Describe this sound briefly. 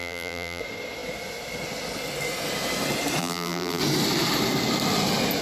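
Meepo Mini 2 electric skateboard rolling past on asphalt.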